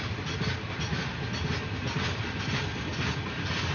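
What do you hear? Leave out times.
Loaded grain train of VHAF hopper wagons rolling past, the wheels clicking steadily over the rail joints.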